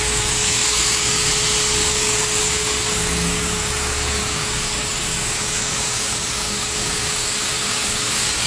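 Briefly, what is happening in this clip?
Wagner portable electric paint sprayer running steadily, its motor giving a constant whine under the hiss of air and atomised water from the spray gun nozzle. It is spraying plain water as a test.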